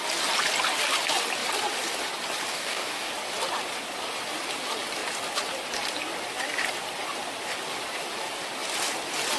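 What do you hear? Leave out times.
Shallow water trickling and splashing as a gloved hand works in a puddle on a mudflat.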